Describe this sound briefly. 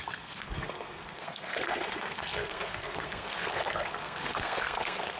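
Shallow stream water flowing and trickling.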